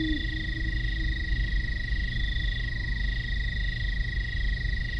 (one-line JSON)
{"title": "Commercial Township, NJ, USA - insects and owls", "date": "2016-10-18 02:30:00", "description": "Mild temperatures revitalize insect chatter as midnight great horned owls signify territories. An industrial sand plant drones discreetly in the distance.", "latitude": "39.33", "longitude": "-75.07", "altitude": "15", "timezone": "America/New_York"}